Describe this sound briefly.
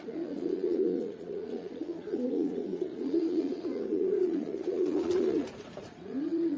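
A loft of teddy pigeons cooing, several birds at once, their low rising-and-falling coos overlapping and repeating throughout.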